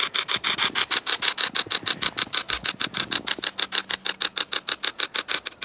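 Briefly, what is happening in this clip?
Hacked radio used as a ghost box ('hack shack'), sweeping continuously through stations.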